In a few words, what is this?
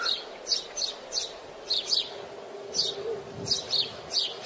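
bird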